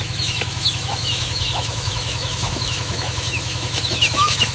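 Chicken calling with repeated short high calls that fall in pitch, over a steady low hum.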